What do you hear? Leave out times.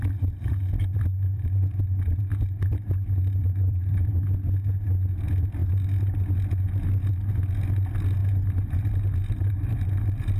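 Steady, loud rumble of wind and road vibration picked up by a seat-mounted action camera on a moving bicycle, strongest in a deep hum.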